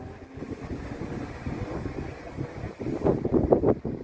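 Class 313 electric multiple unit pulling away and receding, its running noise fading. Wind buffets the microphone in gusts, loudest near the end.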